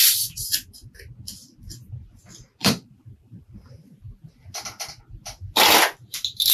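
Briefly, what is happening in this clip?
Irregular sharp clicks and knocks of small hard objects being handled.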